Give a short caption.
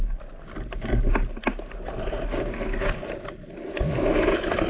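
Muffled underwater noise picked up by a camera in a waterproof housing: water moving around it, with frequent small clicks and knocks scattered through.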